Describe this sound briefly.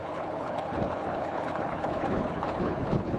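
Steady on-deck ambience of a working fishing boat: the vessel's machinery running, with wind on the microphone and faint crew voices.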